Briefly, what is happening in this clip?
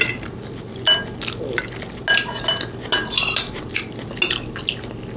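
Metal fork clinking and scraping against a dinner plate while picking up greens and cabbage: about a dozen short clinks at uneven intervals, some ringing briefly.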